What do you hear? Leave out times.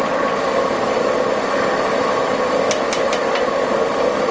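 Klopp metal shaper running and taking cuts, its drive giving a steady mechanical hum, with a few sharp clicks along the way.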